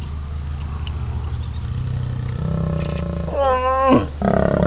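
Lions growling while mating: a low steady rumble underneath, then from about three and a half seconds in a loud, pitched growl that drops sharply in pitch, with a second growl starting right after it near the end.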